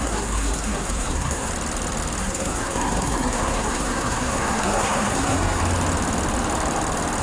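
Car engine idling steadily under an open hood, a constant low hum with an even mechanical hiss, swelling slightly for a moment past the middle.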